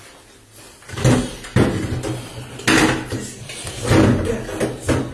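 About six separate dull knocks and clunks of kitchen items being handled and set down, starting about a second in.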